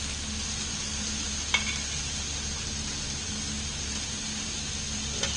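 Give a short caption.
Food sizzling steadily on a Blackstone flat-top griddle while a metal spatula scoops vegetables off it.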